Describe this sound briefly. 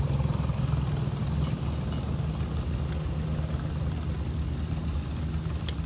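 Old tractor engines running steadily.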